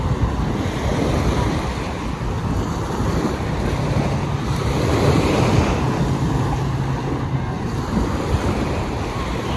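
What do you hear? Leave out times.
Small sea waves breaking and washing up the sand at the water's edge, rising and falling with each wave, with wind buffeting the microphone.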